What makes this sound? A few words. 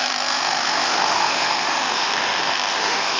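dragster engine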